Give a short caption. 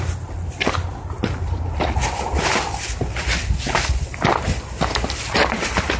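Uneven footsteps on a rocky trail, about a dozen steps at an irregular pace, over a low steady rumble.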